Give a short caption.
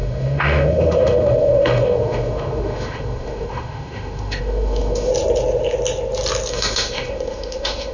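A person chewing food close to the microphone, with wet mouth clicks and soft crunches, in three spells of chewing separated by quieter pauses.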